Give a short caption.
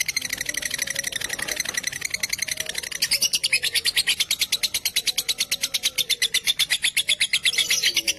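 Lovebird in a long 'ngekek'.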